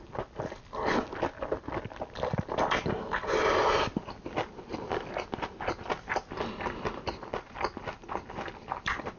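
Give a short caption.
Close-miked eating of japchae, Korean glass noodles stir-fried with vegetables.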